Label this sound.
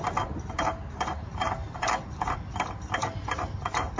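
oil filter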